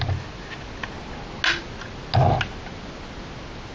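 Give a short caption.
Hard plastic parts of a Jazwares Micro Galaxy Squadron Inquisitor Transport Scythe toy ship clicking and knocking as it is handled: three knocks.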